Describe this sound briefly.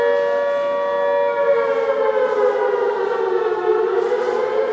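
A siren rising from a low pitch into a steady wail.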